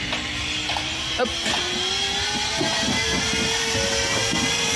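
Indoor bicycle trainer whining as a rider spins it up. The pitch rises over about three seconds, then holds as a steady high whine. A few sharp clicks come in the first two seconds, the loudest about one and a half seconds in.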